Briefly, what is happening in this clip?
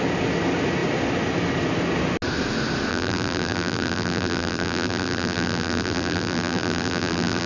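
Steady in-flight noise inside a C-17 Globemaster III: the rush of its four turbofan engines and the airflow.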